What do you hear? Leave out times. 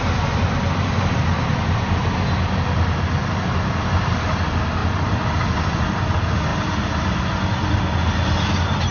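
Shantui crawler bulldozer's diesel engine running steadily under load as it pushes dirt.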